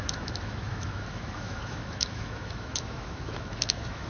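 Pearls clicking against one another and against the mussel shell as they are picked out and dropped into the other shell half: a few short sharp clicks, two in quick succession near the end, over a steady low rumble.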